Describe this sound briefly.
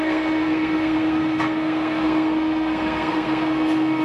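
Shipboard cargo elevator running.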